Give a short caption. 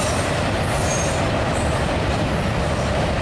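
Canadian Pacific double-stack container freight train rolling steadily across a steel trestle bridge: a continuous, even rumble of wheels on rail.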